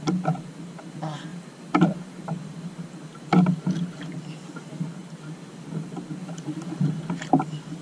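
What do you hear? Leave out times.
Water slapping against the hull of a small outrigger boat over a steady low hum, with a handful of irregular sharp knocks.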